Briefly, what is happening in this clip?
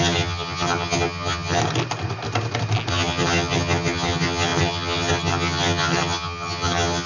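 A lock rake scrubbed rapidly in and out over the pins of a six-pin Mila euro cylinder, under tension, with a key left in the other side.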